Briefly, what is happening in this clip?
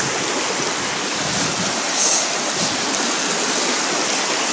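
Flood-swollen creek after heavy rain.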